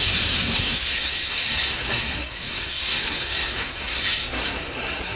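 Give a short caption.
Norfolk Southern double-stack intermodal train: the wheels and cars give a loud, deep rumble as they pass close on the rails.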